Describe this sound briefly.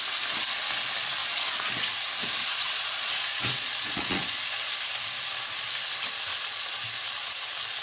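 Diced squash, ham and tomato-paste sofrito sizzling in an enamelled pot while being stirred with a silicone spatula.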